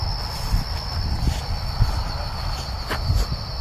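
Night insects trilling steadily at one high pitch, with a low rumble and a few faint clicks of handling underneath.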